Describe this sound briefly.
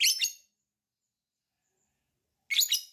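Lovebird 'ngekek' chattering.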